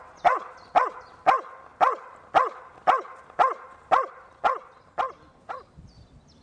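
A Dobermann barks steadily at a helper holding a bite sleeve, about two sharp, evenly spaced barks a second: the guarding bark of a protection-work bark-and-hold. The barking stops about five and a half seconds in.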